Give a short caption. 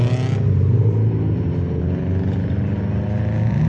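Car engines and exhausts running and revving as vehicles drive past, with exhaust notes that rise and fall over a steady low engine drone.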